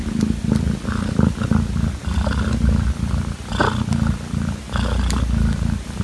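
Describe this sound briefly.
Ragdoll cat purring steadily in a continuous low, pulsing rumble.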